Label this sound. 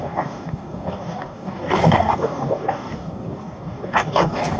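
water lapping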